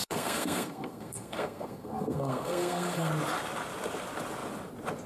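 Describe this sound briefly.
Low talk with a few short knocks from handling the RV-4's metal engine cowling.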